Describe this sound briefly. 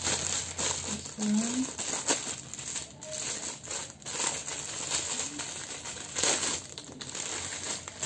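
Clear plastic wrapping crinkling and rustling as a ring light's parts are unwrapped and handled.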